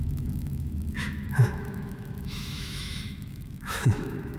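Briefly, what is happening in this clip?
A character's breathing: short, nervous gasps and sighs, four of them sharp and louder, with a breathy exhale in between.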